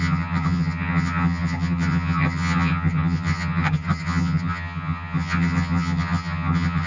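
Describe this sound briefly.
Dog sled moving over snow: a steady rushing, scraping noise from the runners with a low rumble as the sled shakes.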